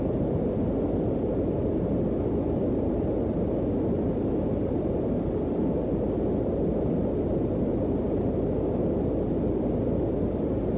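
Helicopter in flight: a loud, steady drone of rotor and engine noise that holds even throughout.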